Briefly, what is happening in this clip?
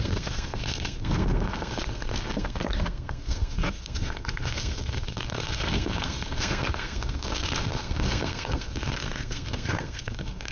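Dyed Z Athletic gym chalk blocks coated in holi powder being crushed and crumbled by hand: a continuous, irregular run of dry crunches and crackles as chunks break apart and grind into powder.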